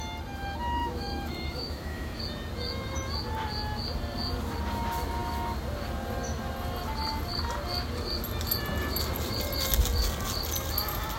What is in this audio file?
Soundscapes > Nature
Wind in elm trees, Patrick playing violin, woodpecker, crows 06/09/2024
Wind in elm trees, Patrick playing violin, woodpecker, crows
crows, rural, violin, wind, woodpecker